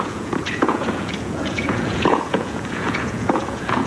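Tennis rally on a hard court: sharp racket-on-ball strikes and ball bounces, about a second apart.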